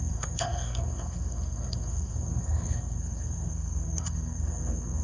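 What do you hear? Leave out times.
Steady, high-pitched chorus of insects singing without a break, over a low steady hum.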